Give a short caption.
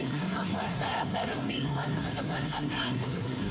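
Car engine hum and tyre noise on a wet road, heard inside the cabin while driving through traffic, with high-pitched voices talking over it throughout.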